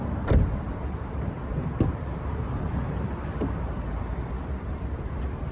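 A BMW 118i's car door shutting with a thud about half a second in, then a sharper click of a door latch a second and a half later and a faint tick after that, over steady background noise.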